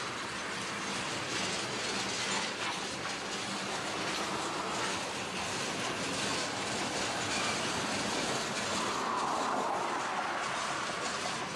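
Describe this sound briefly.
Freight train of tank cars and covered hoppers rolling by close up: steel wheels rumbling and clicking steadily over the rail joints.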